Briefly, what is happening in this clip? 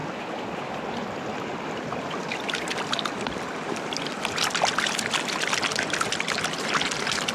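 Steady rush of river water.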